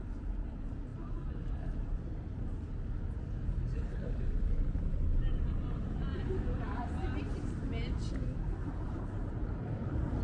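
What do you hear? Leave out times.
Street ambience: a steady low rumble of town traffic, with passers-by talking indistinctly and a few light clicks.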